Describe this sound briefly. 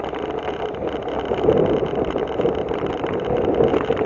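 Bicycle being ridden on a paved street: steady road and wind noise with many small rattles and clicks from the bike.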